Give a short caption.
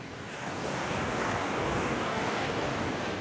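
Ocean surf: waves breaking and washing back.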